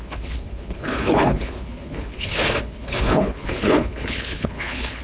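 Hands squeezing and crumbling crispy reformed chalk and pasted chalk into powder: a handful of dry crunches, the loudest about one and three seconds in, with softer rubbing of powder between them.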